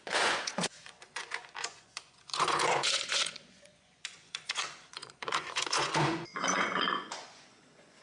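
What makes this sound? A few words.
coffee machine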